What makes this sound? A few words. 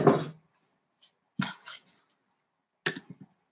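pouring liquid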